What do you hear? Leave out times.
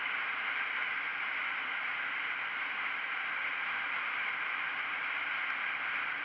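Steady rushing wind noise on a handlebar-mounted camera's microphone from a KTM Duke 125 motorcycle riding at speed. The single-cylinder engine hums faintly beneath it.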